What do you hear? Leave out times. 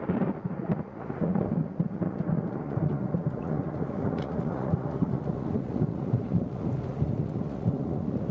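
Severe thunderstorm: heavy rain and strong gusting wind, with a low rumble throughout.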